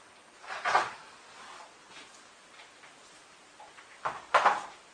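A few short scraping, rustling bursts of handling, one about half a second in and a louder cluster near the end. They come from cardboard sheets shifted on a worktable and a paint roller worked in its plastic paint tray.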